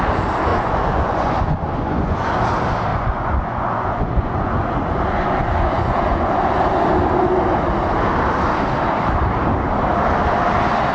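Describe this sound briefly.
Steady road traffic on a dual carriageway: lorries and cars passing, a continuous blend of tyre and engine noise with no single pass standing out.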